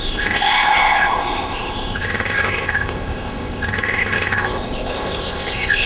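Frogs croaking faintly: three short, rattly calls about a second and a half apart, with a few faint bird chirps.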